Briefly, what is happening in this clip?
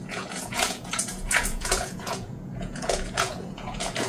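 Dog eating dry kibble from a stainless-steel bowl: irregular crunching and clicking, with many small sharp cracks close together.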